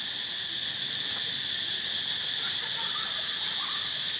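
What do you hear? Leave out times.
Steady insect chorus droning in a few high pitched bands without a break.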